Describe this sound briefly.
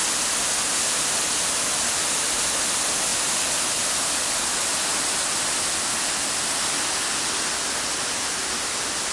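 Mountain waterfall and its torrent rushing over rocks: a steady, even rush of water with no breaks. The stream is in high flow, which is put down to rain in the mountains.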